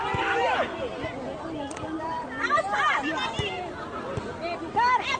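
Several voices shouting and calling out over one another at a children's football match, many of them high-pitched, with no clear words; the loudest calls come near the end.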